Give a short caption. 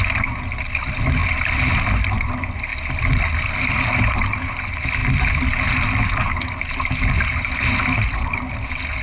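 Racing single scull under way: water rushing past the hull and the oars working the water.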